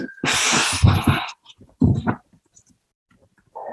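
A person sniffling and blowing the nose: a few short, noisy bursts of breath, the loudest about a second in.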